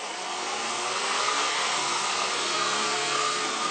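Suzuki Vitara 4x4's engine running hard at high revs as it ploughs through deep snow, growing louder over the first second or so as it nears and passes close by, with a hiss of tyres churning snow.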